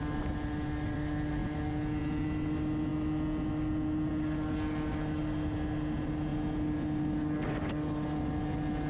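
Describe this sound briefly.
Aprilia SR 50 scooter's 50 cc two-stroke engine through a LeoVince TT exhaust, held at steady high revs under way.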